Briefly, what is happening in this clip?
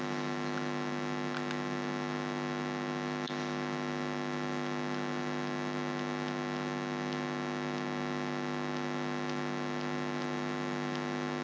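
Steady electrical mains hum made of several steady pitches.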